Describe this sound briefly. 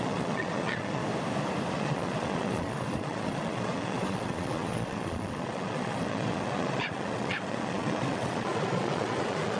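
Water rushing steadily over a low stone weir in a river.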